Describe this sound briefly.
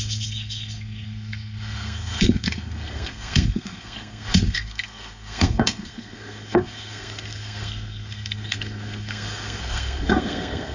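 A long-handled hammer bashing a plastic hair dryer casing on a concrete slab to break it open for its motor. There are a few light knocks first.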